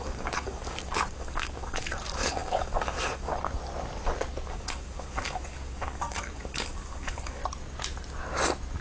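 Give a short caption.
Close-miked wet chewing and lip smacking as rice and mutton curry are eaten by hand, with the squelch of fingers mixing rice and gravy.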